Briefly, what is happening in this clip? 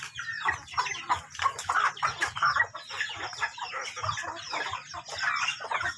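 A flock of chickens clucking and calling, many birds at once.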